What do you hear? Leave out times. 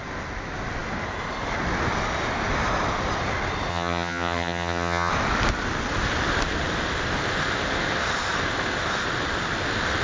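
Electric motor and propeller of a FunJet RC plane heard from a camera riding on the plane, with rushing wind over the microphone.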